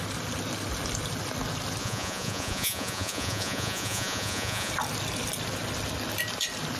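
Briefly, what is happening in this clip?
Chicken frying in a wok on a gas stove: a steady sizzling hiss, with a few small pops.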